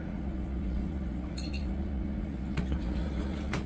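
Steady low hum of running aquarium equipment, with a faint bubbling haze, and two faint light clicks in the second half.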